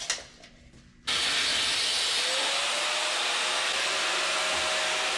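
A few light clicks and knocks of handling, then a power cutting tool starts abruptly about a second in and runs as a loud, steady hiss, cutting a length of the old ladder rack to size.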